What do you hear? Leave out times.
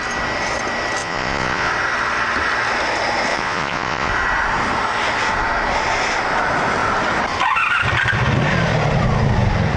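1985 Honda Magna 700's V4 engine with drilled-out exhaust pipes, pulling away and accelerating.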